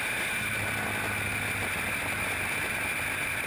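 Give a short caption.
Senior Champ racing kart's engine running hard at race speed, heard onboard under a loud, steady rush of noise.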